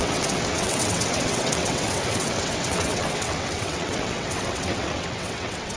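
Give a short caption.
Steady rain falling on stone paving.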